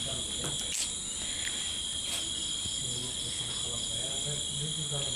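Crickets trilling steadily in a continuous high-pitched chorus, with a single sharp click about half a second in.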